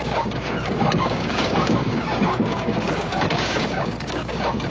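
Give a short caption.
Busy street sounds of children playing, full of irregular knocks and clatter, starting abruptly.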